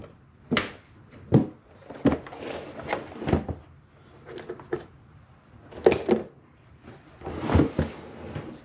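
Hard plastic carrying case of a Pico 4425A oscilloscope kit being opened and handled: two sharp clicks near the start as its latches snap open, then a run of knocks and scuffs as the lid is lifted and the case is shifted about.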